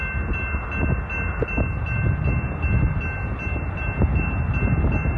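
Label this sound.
train horn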